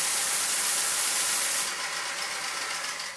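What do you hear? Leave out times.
Paint sprayer spraying the ceiling through an extension-pole gun.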